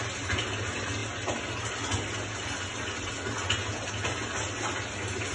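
Steady rush of running water, a bathtub filling from its tap, with a few faint ticks.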